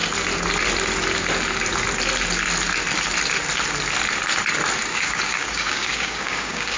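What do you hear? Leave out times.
Battered banana fritters frying in hot oil in a wok: a steady, dense crackling sizzle as the batter cooks.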